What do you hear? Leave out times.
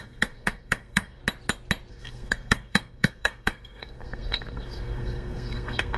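Ball-peen hammer tapping a steel socket held against a motorcycle clutch pressure plate.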